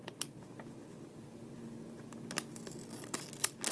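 Scissors cutting open a plastic foil blind bag: a few quiet, sharp snips, most of them in the last second and a half.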